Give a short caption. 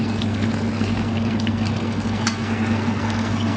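Milk added to hot butter-and-sugar caramel in a stainless steel saucepan.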